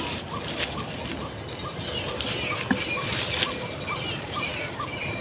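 Forest ambience while walking through undergrowth: leaves rustling and footsteps in leaf litter. An animal calls in a steady series of short notes, about three a second, and a thin high steady whine stops about two-thirds of the way through.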